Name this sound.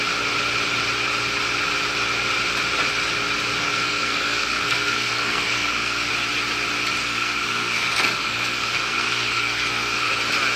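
boat motor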